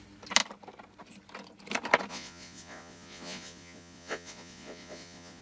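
Light clicks and rustles of wiring and small plastic connectors being handled against a plastic headlight housing. There is a sharp click at the very start, a cluster about one and a half seconds in, and a few single ticks later, over a faint steady hum.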